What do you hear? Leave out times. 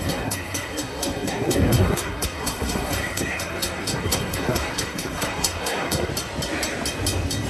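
Double-stack intermodal container well cars of a freight train rolling past: a steady, loud rumble and clatter of steel wheels on the rails.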